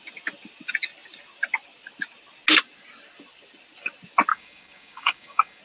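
Computer keyboard keystrokes and mouse clicks, faint and scattered, as a ticker symbol is typed and entered; the loudest single click comes a little under three seconds in.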